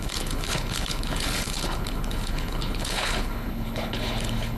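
Crisp, freshly baked bread crust and the baking parchment under it crinkling and crackling as hands grip and lift a bacon épi wreath, with one louder crackle about three seconds in.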